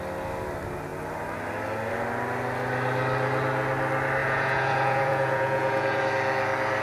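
Paramotor (powered paraglider) engine and propeller droning at a near-steady pitch, growing louder about two and a half seconds in.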